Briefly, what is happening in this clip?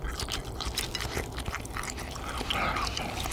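A person biting and chewing soft, hot fish cake off wooden skewers: irregular wet mouth clicks and chewing over a steady low rumble.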